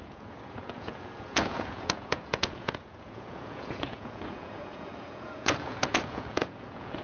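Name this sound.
fireworks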